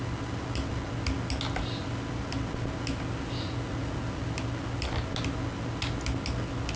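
Irregular, faint clicks of a computer mouse and keyboard, over a low steady hum.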